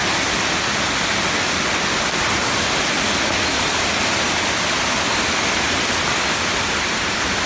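Waterfall cascading down a rock face: a steady, even rushing hiss.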